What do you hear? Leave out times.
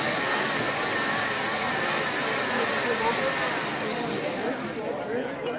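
Pedal-powered bicycle blender whirring as its blade spins through a smoothie, the pitch wavering with the pedalling.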